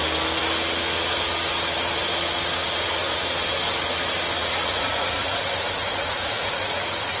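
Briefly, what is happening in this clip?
Countertop blender motor running its timed puree program on a jug of blended fruit and juice.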